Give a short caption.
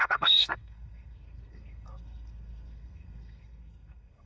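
Female grey francolin calling.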